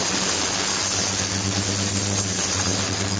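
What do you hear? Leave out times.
Ultrasonic tank running with a 28 kHz transducer, sending ultrasound through a glass container standing in the water. It makes a steady electrical hum with a thin high whine over an even hiss from the agitated water.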